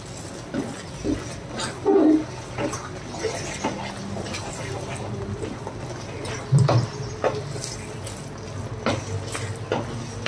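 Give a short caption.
Wooden spatula stirring and scraping thick, sticky wheat-and-jaggery halwa around a metal kadai: soft wet squelches and scattered light knocks of the spatula against the pan.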